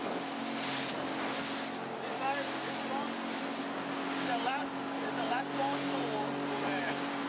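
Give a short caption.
Small boat's motor running steadily under way, with the rush of water and wind all through.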